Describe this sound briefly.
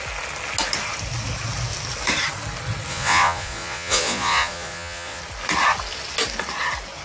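Chopped conch and vegetables sizzling as they sauté in a pot and are stirred. The spoon clicks sharply against the pot at irregular moments.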